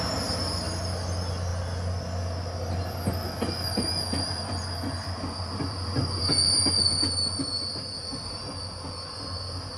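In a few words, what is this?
train horn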